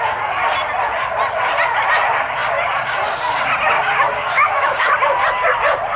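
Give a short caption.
A large pack of hunting dogs yipping, barking and whining over one another in a steady, excited chorus, held on leashes before release for the boar chase.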